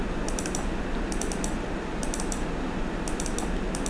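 Computer mouse button clicks in quick clusters, double-clicks opening one folder after another, repeated several times over a steady low background hum.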